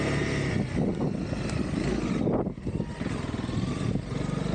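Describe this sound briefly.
Honda CRF300L's single-cylinder four-stroke engine running while the bike is ridden.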